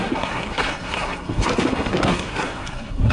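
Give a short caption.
Wind buffeting the microphone and water splashing around a fishing kayak.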